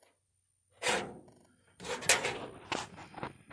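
A short sound about half a second in, then a string of sharp knocks and scrapes from metal parts being handled and pushed into place as a brake booster and its bracket are worked onto the firewall studs.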